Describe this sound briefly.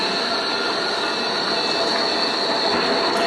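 Articulated low-floor street tram running past on a curved track, its wheels giving a steady high-pitched squeal on the curve.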